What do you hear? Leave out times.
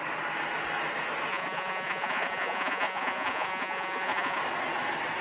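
O-gauge model freight cars rolling past on the track: a steady metallic clatter of wheels on the rails, with a low steady hum underneath.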